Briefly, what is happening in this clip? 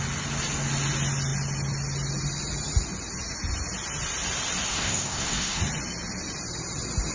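Airbrush spraying paint: a steady high hiss of air.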